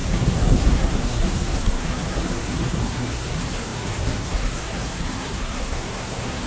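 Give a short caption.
Steady rain with low rolling thunder.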